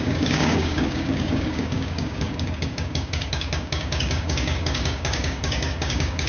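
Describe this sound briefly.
Harley-Davidson Shovelhead V-twin engine idling with steady, even pulses while its carburetor is adjusted to improve a poor idle.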